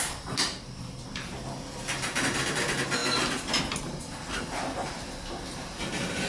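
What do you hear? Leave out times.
Passenger elevator at a landing: a steady low hum of the car's machinery with the sliding car doors moving and several sharp clicks and clunks from the door mechanism and the open and close buttons being pressed.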